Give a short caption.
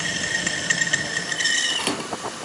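Metal lathe boring out the inside of a steel rear axle housing end with a single-point tool: the machine runs steadily under a cutting noise.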